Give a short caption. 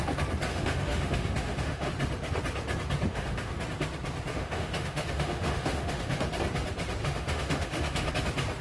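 Narrow-gauge steam locomotive running with its train, heard from close behind the engine: a steady, loud mix of exhaust and wheels clattering on the rails.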